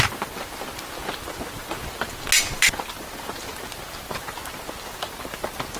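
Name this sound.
campfire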